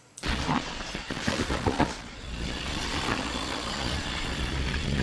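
Mountain bike riding down a rough dirt trail: a dense rumble and rattle of tyres and bike over the ground, cutting in suddenly about half a second in.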